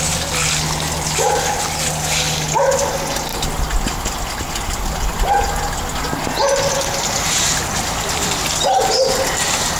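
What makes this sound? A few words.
animal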